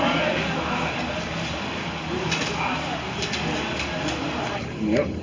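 Indistinct background voices and general room murmur, with no single clear sound standing out, and a short spoken 'yep' near the end.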